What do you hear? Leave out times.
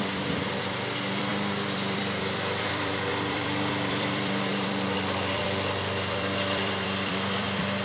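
Walk-behind rotary push mower's small single-cylinder engine running at a steady speed while cutting grass, now starting and running after a carburetor fault had kept it from starting.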